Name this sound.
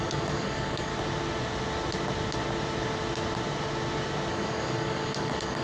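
oscilloscope button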